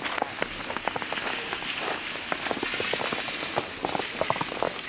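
Footsteps crunching through fresh snow, heard as a dense, irregular run of short crunches.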